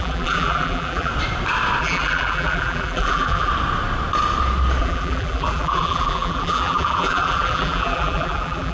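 Pickleball paddles hitting the plastic ball in a doubles rally: a string of sharp pops, roughly one every second or so, each ringing on in the echo of a large indoor hall.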